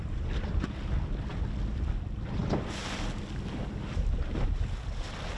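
Wind buffeting the microphone over choppy open water, with a steady rumble and waves splashing; a louder rush of water about two and a half seconds in.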